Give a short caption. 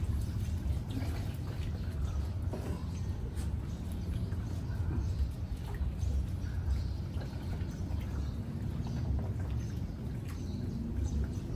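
Garden hose running water over a puppy into a plastic basin: a steady trickle with many small splashes and drips.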